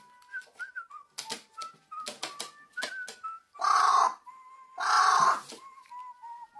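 Pet carrion crow giving two loud "wow" calls about a second apart, each about half a second long, in the middle of the stretch. Before them comes a run of short clicks and rustles.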